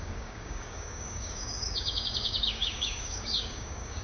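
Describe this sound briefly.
Nature ambience of birdsong over a steady high insect trill.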